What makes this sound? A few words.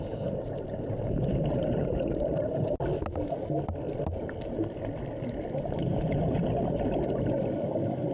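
water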